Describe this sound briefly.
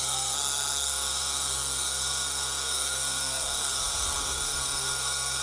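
Electric tattoo machine buzzing steadily without a break.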